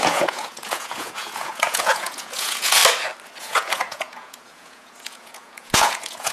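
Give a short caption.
Cardboard box and packing material being handled as a boxed subwoofer is lifted out.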